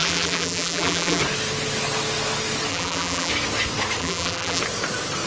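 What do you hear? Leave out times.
High-pressure washer jet hissing as it sprays the car's body and wheels, over a steady machine hum.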